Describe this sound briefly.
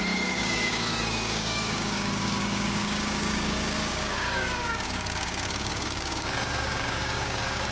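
An engine running.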